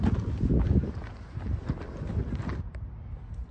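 Footsteps on a path and handling noise from a handheld camera carried at a brisk pace, over a low rumble, with faint voices.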